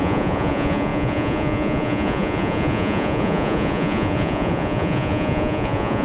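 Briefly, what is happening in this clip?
Sportbike engine pulling at highway speed.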